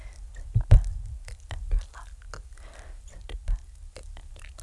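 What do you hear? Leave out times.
Close-miked mouth sounds: soft breathy whispering with many sharp wet clicks, and a few louder low thumps.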